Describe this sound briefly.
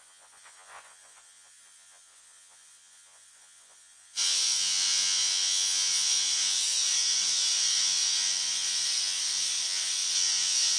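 Angle grinder with a thin cutoff disc cutting through thick-walled steel pipe: a loud, steady, high hiss of the disc biting the metal.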